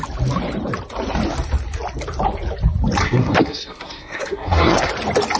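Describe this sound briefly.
Water and wind noise aboard a small boat at sea, rising and falling unevenly, with scattered sharp clicks and knocks.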